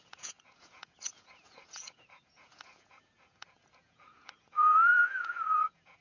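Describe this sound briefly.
Cane Corso panting in short breaths, with scattered small clicks.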